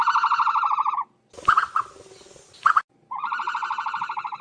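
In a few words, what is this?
boar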